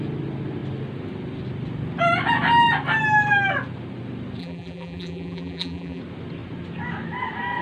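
A rooster crowing twice: a loud crow about one and a half seconds in, then a fainter one near the end, over a steady low hum.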